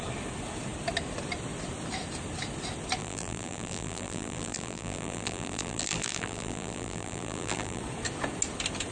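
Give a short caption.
Scattered light metallic clicks and taps as the homemade drill-powered reciprocating saw attachment is handled and the drill chuck is fitted onto its shaft.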